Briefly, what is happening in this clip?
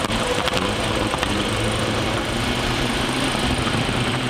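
Mitsubishi Lancer Evolution IX rally car's turbocharged four-cylinder engine at full throttle.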